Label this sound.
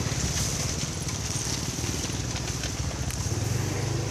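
vehicle engine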